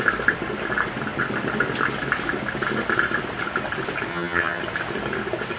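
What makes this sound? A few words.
dab rig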